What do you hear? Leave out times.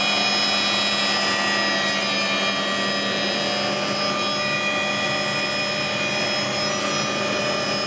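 Helicopter engine and rotors running, heard from inside the cabin as it takes off: a loud, steady drone with several steady whining tones.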